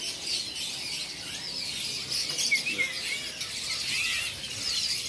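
Many caged songbirds chirping and calling at once: a dense, overlapping chorus of short high chirps that goes on without a break.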